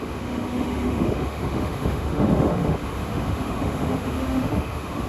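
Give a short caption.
Small engine of a Cub step-through motorbike running steadily at riding speed, with wind buffeting the microphone.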